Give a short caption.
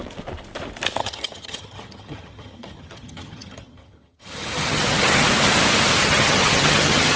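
Irregular crackling clicks that fade away, a moment of silence.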